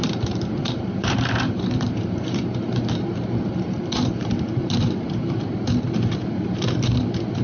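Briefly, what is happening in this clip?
Small plastic LEGO minifigures clicking and clattering as they are picked up and set down one at a time while being counted.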